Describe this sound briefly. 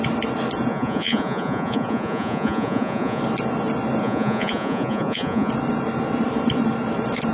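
Lock pick and tension wrench in the keyway of a Brinks deadbolt's pin-tumbler cylinder, picking it open: small irregular clicks and scrapes of the pins, with a few sharper clicks.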